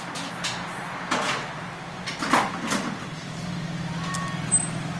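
Eating-place clatter: a few scattered knocks and clinks in the first three seconds, then a steady low hum that comes in about halfway through.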